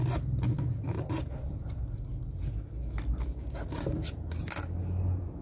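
A knife cutting through a thick, fibrous Grammatophyllum speciosum orchid pseudobulb between its nodes, in a run of short, irregular crunching and scraping strokes. A sharper knock comes about four and a half seconds in.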